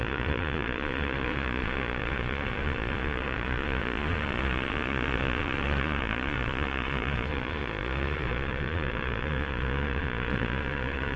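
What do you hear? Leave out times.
Motorcycle engine running steadily while riding along a winding road at moderate speed, with wind and road noise on the bike-mounted microphone.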